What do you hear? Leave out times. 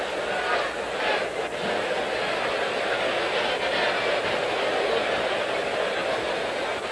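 Steady ballpark crowd noise with faint scattered voices: a large stadium crowd murmuring between pitches.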